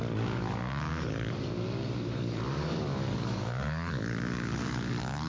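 Two pit bikes (small dirt bikes) riding by on a dirt track, their engines buzzing loudly and revving up and down over and over.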